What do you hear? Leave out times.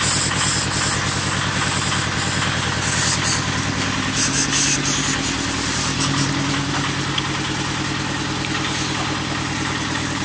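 A motor running steadily with a low hum.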